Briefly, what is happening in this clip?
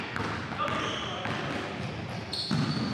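A basketball bouncing on a hardwood gym floor as it is dribbled, with repeated thuds, while players' voices call out in the reverberant gymnasium.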